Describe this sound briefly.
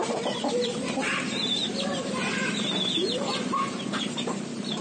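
Chickens clucking.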